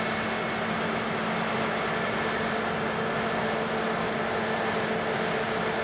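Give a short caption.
New Holland combine harvester threshing rapeseed, with a John Deere tractor and transfer trailer running alongside: a steady machine drone with constant hum tones.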